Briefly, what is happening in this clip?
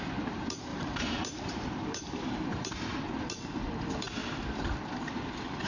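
A farrier's hammer strikes a red-hot draft horseshoe on an anvil while the shoe is being forged to shape.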